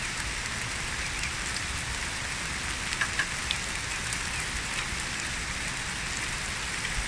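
Light rain falling steadily: a faint, even hiss with a few scattered drop ticks.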